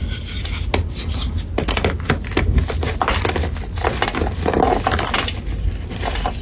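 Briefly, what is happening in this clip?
A hand crushing and squeezing a soft, powdery block of dyed, reformed gym chalk, which crunches and crumbles apart. The crackles come unevenly throughout.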